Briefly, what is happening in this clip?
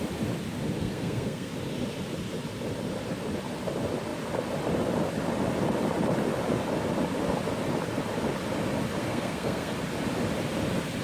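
Ocean waves breaking and washing in as whitewash, a steady, continuous rush of surf noise that is heaviest in the low range.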